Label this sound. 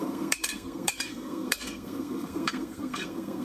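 hammer and anvil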